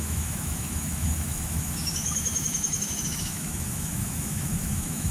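Insects chirring steadily in high thin tones, with a louder pulsed trill from about one and a half seconds in that lasts about a second and a half. Low wind rumble on the microphone underneath.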